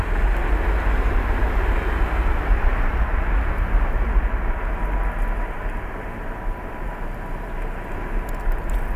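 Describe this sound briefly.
A car driving.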